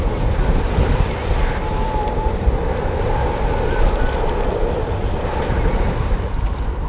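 Wind rushing and buffeting over the microphone of a GoPro camera riding in a cooler under a rising weather balloon, a steady rumbling rush heaviest in the low end.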